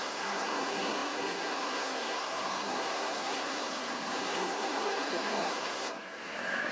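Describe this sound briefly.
Pressure washer running with a rotary surface cleaner spraying water across a corrugated metal roof: a loud steady hiss of spray over a machine hum.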